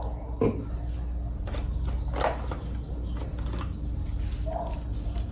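Two sharp knocks about two seconds apart, the second the louder, as a small plastic colorant bottle and cup are handled and set down on the countertop, over a steady low hum.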